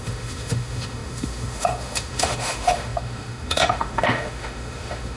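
Kitchen knife trimming and halving Brussels sprouts on a wooden cutting board. The blade knocks sharply on the board several times, from about two seconds in to just past four seconds.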